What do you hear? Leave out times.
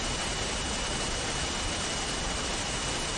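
Steady, fairly loud hiss of the recording's background noise with a faint high-pitched whine running through it; nothing else.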